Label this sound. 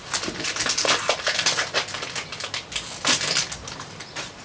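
foil wrapper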